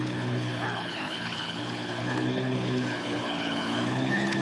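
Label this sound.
race car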